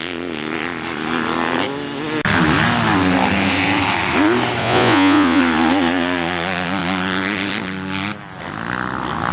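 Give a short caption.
Dirt bike engines revving on a motocross track, pitch climbing and falling with throttle and gear changes, one bike after another with abrupt cuts between them.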